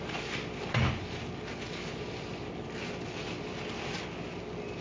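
Plastic wrap rustling and crinkling as a sheet of cookie dough is lifted and turned on it, with one sharp tap about a second in.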